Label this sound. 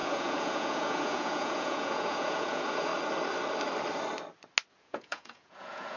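machine tool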